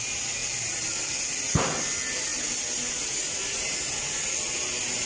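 Steady high hiss from TIG welding equipment, with one sharp click about one and a half seconds in.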